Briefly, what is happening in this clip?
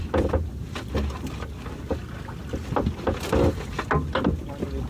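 Irregular knocks, clicks and scrapes of a fishing net and its line being hauled by hand over the gunwale of a small boat.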